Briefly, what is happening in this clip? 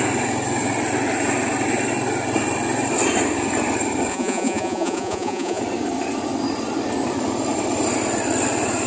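Steady road and engine noise from a vehicle driving along a paved road in light motorcycle and tricycle traffic, with a thin high whine coming and going.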